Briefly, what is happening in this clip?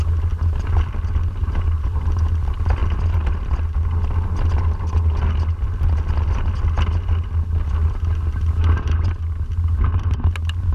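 Wind buffeting an action camera's microphone during a mountain bike ride on a dirt singletrack, a steady low rumble, with the bike rattling and clattering over bumps and tyres on dirt throughout.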